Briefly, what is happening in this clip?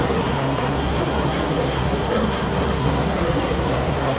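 Kubota MX5200 tractor's four-cylinder diesel engine running steadily under load, driving a New Holland haybine (mower-conditioner) through standing hay, heard close up from the tractor seat.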